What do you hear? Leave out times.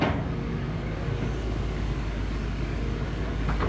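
Kobelco SK-series hydraulic crawler excavator running steadily with a constant engine hum while it digs and moves wet mud.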